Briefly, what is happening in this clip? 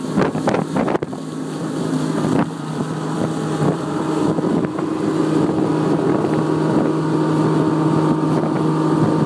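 Outboard motor running steadily under load, pushing a barge along at a constant speed, with a steady engine hum.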